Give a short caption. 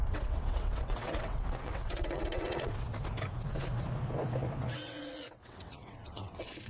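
Cordless drill-driver running in long stretches, driving screws into a plywood cradle.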